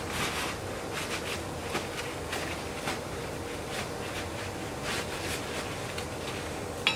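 Cloth rustling and rubbing as the metal halves of bypass pruners are wiped dry with a rag, with a sharp click near the end.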